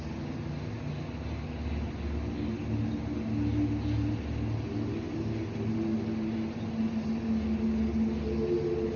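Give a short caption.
Floating crane's deck machinery running loudly and continuously while the anchor is heaved up, with several engine tones shifting up and down in pitch over a low throb that comes and goes.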